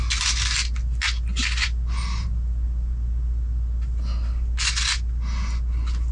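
Small titanium screws clinking and rattling against each other and the plastic as fingers sift through a compartment of a parts organizer, in a string of short bursts, over a steady low hum.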